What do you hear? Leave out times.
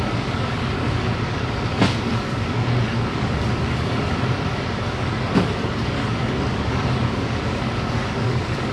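Delivery truck engine running at idle, a steady drone with a faint high whine.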